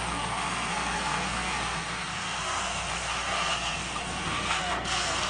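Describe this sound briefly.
Skil Mag 77 worm-drive circular saw ripping a 2x4 lengthwise, the blade running steadily through the wood.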